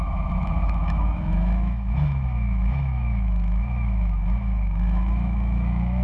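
Honda Shadow cruiser's V-twin engine running in traffic, its pitch dipping and rising several times, then climbing for a few seconds and dropping off sharply near the end. Scooters and motorbikes of the surrounding traffic run close by.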